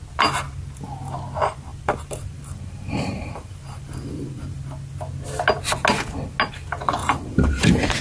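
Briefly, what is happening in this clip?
Scattered light metallic clicks and taps of needle-nose pliers and a long mounting bolt being worked into place among the engine's pulleys, over a faint steady hum.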